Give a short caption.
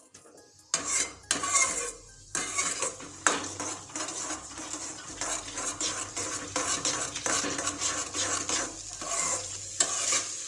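Steel spatula stirring and scraping a thick, cooking semolina mixture (rava pak) around a steel kadai, with frequent clinks of metal on the pan.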